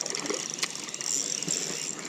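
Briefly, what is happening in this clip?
Spinning reel being cranked to wind in line, a fast fine ticking whir, with a few soft knocks.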